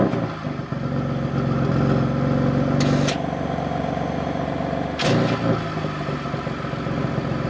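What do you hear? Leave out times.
BMW M3's S55 twin-turbo inline-six, breathing through resonated downpipes, a single midpipe and stock mufflers, starts with a short burst of revs and settles into a steady idle. There is no loud cold-start flare, because the tune has deleted it, and the owner calls the idle super quiet.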